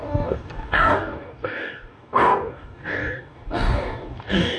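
A person panting hard, about eight short noisy breaths in the space of a few seconds, some catching in a gasp: laboured breathing from the effort of pedalling a bicycle uphill.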